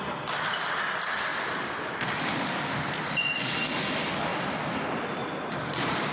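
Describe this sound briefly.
Volleyballs being struck and bouncing on a wooden sports-hall floor, irregular sharp smacks and thuds echoing in the large hall, with a few short high squeaks and a background of voices.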